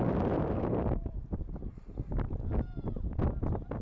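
Wind buffeting an outdoor microphone, loudest in the first second, followed by scattered short knocks and faint distant calls across the field.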